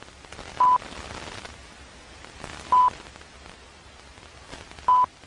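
Countdown-leader beeps: three short, loud, high single-tone beeps about two seconds apart, one for each number counted down, over a steady crackly hiss like old film.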